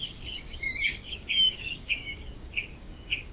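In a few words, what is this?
bird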